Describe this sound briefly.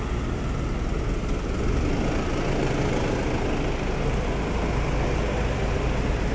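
City street traffic noise.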